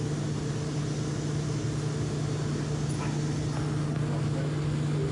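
Steady low mechanical hum of a running machine, unchanging in pitch, with a few faint light ticks about two and a half seconds in.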